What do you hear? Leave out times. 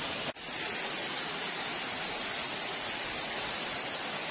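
Waterfall: a loud, even rush of falling water with no breaks.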